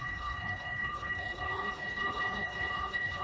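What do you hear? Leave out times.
Dutch level-crossing bell ringing in a fast, even run of strikes while the barriers begin to rise just after a train has passed, over a low rumble.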